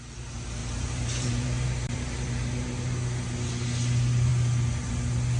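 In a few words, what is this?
engine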